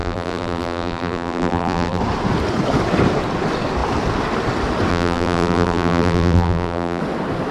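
Sea waves surging and washing over the rocks at the water's edge, with wind buffeting the microphone.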